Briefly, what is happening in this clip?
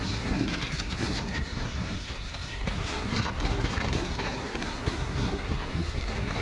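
Wind rumbling over a helmet or bike camera's microphone during a mountain bike descent of a wet trail, with constant tyre noise and frequent knocks and rattles of the bike over rough ground.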